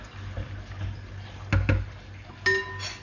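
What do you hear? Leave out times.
Metal utensil knocking and clinking against a cooking pot.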